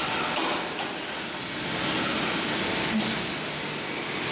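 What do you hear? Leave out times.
Makino GF6 CNC milling machine running a tapping cycle in low gear: the spindle's high whine rises and falls over and over as it speeds up and reverses, over the machine's steady running noise. There are a few short knocks along the way.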